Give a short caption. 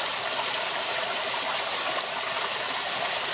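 Small waterfall splashing in many thin streams over rocks into a shallow pool: a steady, unbroken rush of falling water.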